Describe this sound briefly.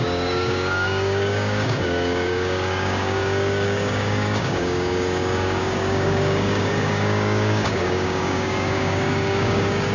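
Mosler race car's V8 engine heard from inside the cockpit under hard acceleration.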